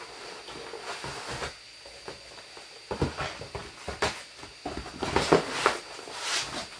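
A cardboard parcel and box being handled and opened: irregular rustling, scraping and crinkling of cardboard and packaging, with a few louder scrapes in the second half.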